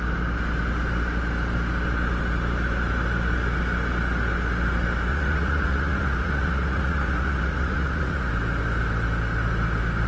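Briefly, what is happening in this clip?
Robin DR400 light aircraft's piston engine and propeller droning steadily, heard from inside the cockpit.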